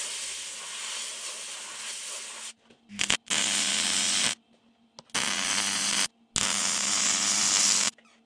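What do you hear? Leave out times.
MIG welder welding a new steel section into a rusted Land Rover chassis outrigger.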